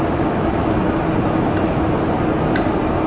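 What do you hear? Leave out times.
Light clinks of porcelain teaware as dry tea leaves are tipped and scraped with a tea scoop out of a porcelain tea holder into the teapot.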